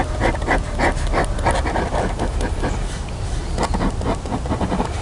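Ballpoint pen scratching on paper in quick, short, irregular strokes, roughing in the texture of tree bark on a drawing.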